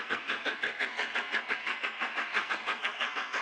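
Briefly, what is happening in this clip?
Steam locomotive working a passenger train past at close range.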